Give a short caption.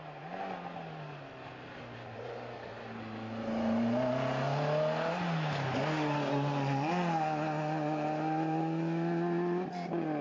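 Racing hatchback's engine at full throttle, rising in pitch and dropping sharply again and again as it is driven hard through the gears and corners.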